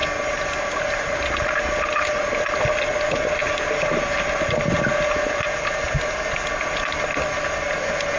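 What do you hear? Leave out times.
Underwater ambience: a steady hum with scattered sharp clicks and crackles.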